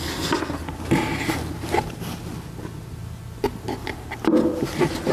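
Wooden concealment shelf being handled and its hinged lid swung open on concealed cabinet hinges: several light knocks and clicks of wood and hinge hardware, over a faint low steady hum.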